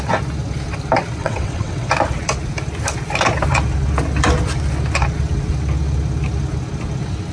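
Metal clicks and clanks from a hand trailer winch and its bow strap as a Sea-Doo jet ski is winched up onto its trailer, irregular for about five seconds and then sparser. A steady low engine hum runs underneath.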